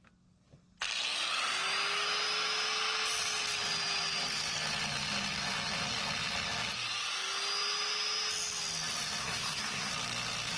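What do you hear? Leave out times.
An angle grinder grinds off an old repair weld on a steel brace.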